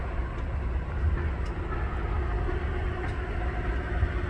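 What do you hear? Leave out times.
Cessna 172N's four-cylinder Lycoming piston engine and propeller droning as the plane flies overhead.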